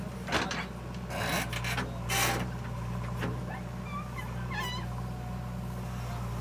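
Diesel engine of a JCB 3DX backhoe loader running steadily while it digs. Several short rushing scrapes in the first few seconds as the bucket cuts through dry soil, and a few short high squeaks about halfway through.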